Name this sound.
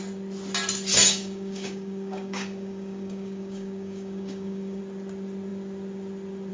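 metal clanking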